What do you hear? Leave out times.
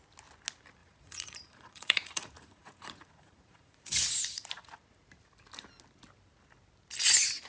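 Hands squeezing and pulling apart purple slime packed with soft cubes.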